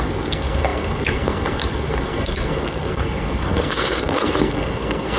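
Close-up eating sounds: a person slurping in a forkful of slippery starch noodles about four seconds in, with small mouth clicks and chewing around it and another short mouth sound near the end.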